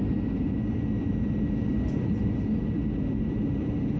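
Steady cabin noise of an Airbus A320-211 airliner on approach: its CFM56 jet engines and the airflow, heard from inside the cabin as a low, even rumble with a faint thin steady whine above it.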